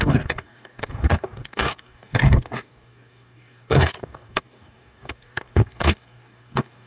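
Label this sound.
handling noise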